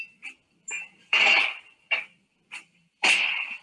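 Metal clanks of a copper pot still's hatch lid being closed and clamped shut: lighter clicks, then two loud clanks that ring on briefly, about a second and a half and about three seconds in.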